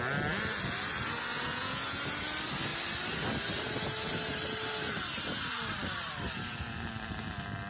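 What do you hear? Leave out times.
Small nitro glow engine of a Kyosho RC buggy running just after starting, its buzzing pitch rising and falling as it is revved.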